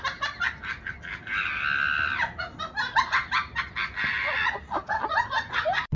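Chicken-like clucking: a rapid run of short calls, with a longer held squawk about one and a half seconds in, cutting off abruptly near the end.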